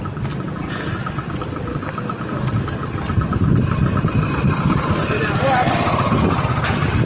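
Street ambience: a motor vehicle engine running, with gusts of wind buffeting the microphone that grow stronger about halfway through.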